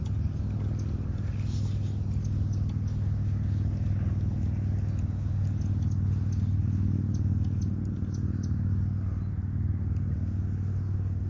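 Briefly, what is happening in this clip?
A steady low hum, engine-like, with a few light scattered clicks and ticks over it.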